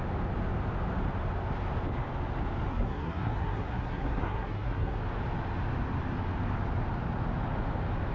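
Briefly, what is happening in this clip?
Motorcycle riding through city traffic: steady engine and road noise, heavy in the low end, that hardly varies throughout.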